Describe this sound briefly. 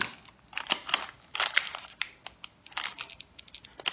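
A thicker plastic bag crinkling as it is handled and clamped into a small handheld heat sealer.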